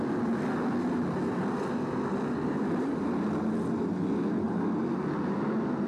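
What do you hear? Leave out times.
A pack of BriSCA F1 stock cars racing on a shale oval, their V8 engines running loudly together as one dense, continuous engine noise.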